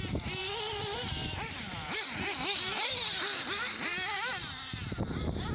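Small nitro engines of radio-controlled off-road buggies running around a track, their high-pitched note rising and falling again and again as they rev on the straights and back off for corners and jumps.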